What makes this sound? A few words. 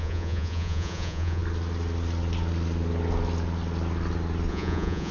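engine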